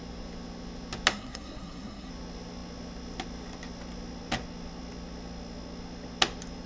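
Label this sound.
screwdriver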